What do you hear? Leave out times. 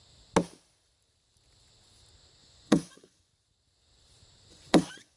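A phantom-bevel boy's axe chopping into a log.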